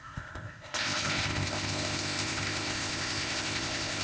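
Zündapp KS 750 sidecar motorcycle's air-cooled flat-twin engine being kick-started: it catches suddenly about a second in and settles into a steady idle.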